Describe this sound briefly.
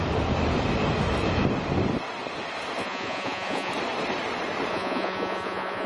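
A Taiwan Railway freight train headed by three diesel locomotives passing.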